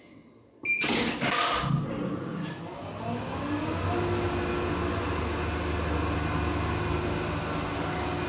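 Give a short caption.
Aesy Liften platform lift's drive running steadily as the cabin travels between floors, a low even hum with a few held tones.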